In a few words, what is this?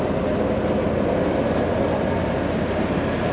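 maintenance-of-way equipment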